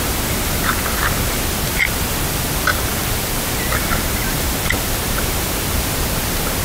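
Underwater ambience picked up by a submerged camera: a faint steady hiss with two sharp clicks about three seconds apart and a few fainter short ticks and chirps between them.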